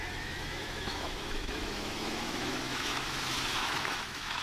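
Jeep Wrangler Unlimited Rubicon's engine pulling under load as it drives up a steep dirt hill climb, with a rush of noise for a second or so near the end.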